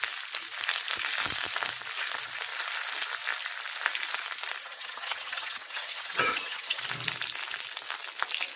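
Mustard seeds, dried red chillies and curry leaves frying in hot coconut oil in a pan: a steady sizzle thick with crackling, the tempering for a chutney.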